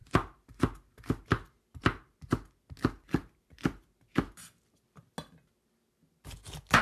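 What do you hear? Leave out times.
Chinese cleaver chopping bell peppers on a camphor-wood cutting board: sharp knife strikes on the board.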